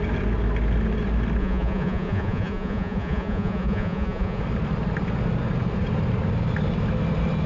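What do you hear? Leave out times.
Steady low rumble of tyre and wind noise from a bicycle rolling along a city street, picked up by a camera mounted on the bike.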